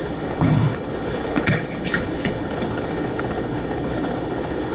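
Two sharp knocks about a second apart as things are set down on a kitchen counter, over a steady low hum.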